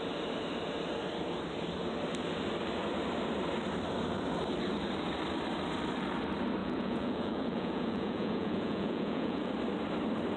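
Car wash tunnel dryer blowers running, a steady loud rush of air over the car, heard from inside the car.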